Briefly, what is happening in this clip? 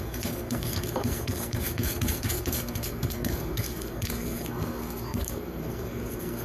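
Fingertips pressing and spreading rice-flour and rava dough over a banana leaf: scattered small taps and leaf crackles in uneven clusters, over a low steady hum.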